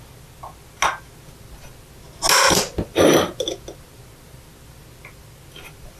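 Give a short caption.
Center punch being struck on the rivets of a mower deck sheave to mark them for drilling.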